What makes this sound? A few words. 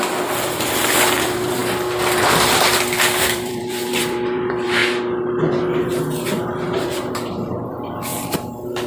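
elevator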